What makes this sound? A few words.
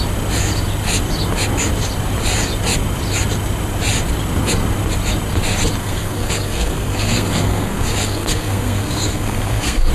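pencil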